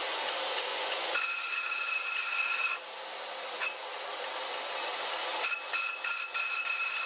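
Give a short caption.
Carbide tool facing a cast-iron lathe faceplate: a steady hissing cutting noise.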